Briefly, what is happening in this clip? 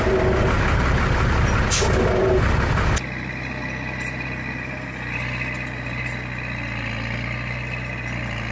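Diesel engine of a heavy earthmoving machine running.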